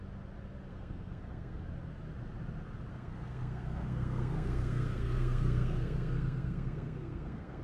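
A motor vehicle passing close by on the street: its engine hum swells to a peak about five seconds in, then fades.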